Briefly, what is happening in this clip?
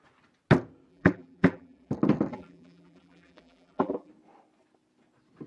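Wooden mallet striking a center punch to mark the center of a green-wood pipe blank before drilling, along with tools being handled on a wooden board: about a dozen sharp, irregular knocks.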